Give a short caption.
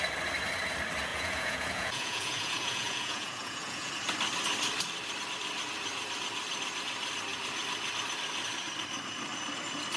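Belt-driven metalworking lathes running, a steady mechanical drone of motors, belts and spinning chucks, with a few sharp metallic clanks.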